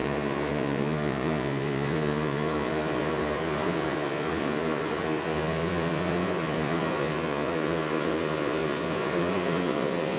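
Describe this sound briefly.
Dune buggy engine running while driving over sand.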